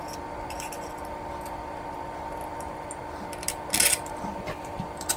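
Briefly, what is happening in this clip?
Scattered small clicks and scrapes of plastic and metal parts handled and pressed together while the diode laser module's housing is reassembled.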